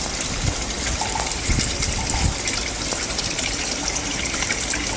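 Steady hiss of water with a fine scattered patter, and a few soft low thumps about two seconds in.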